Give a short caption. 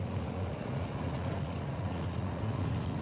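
Steady low motor hum that holds an even pitch.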